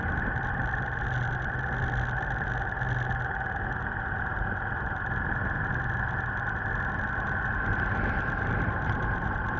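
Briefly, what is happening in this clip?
Steady engine hum with road and wind noise from a moving vehicle, heard from the vehicle itself as it cruises at an even speed.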